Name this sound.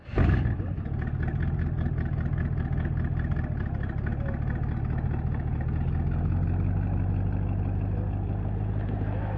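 car engine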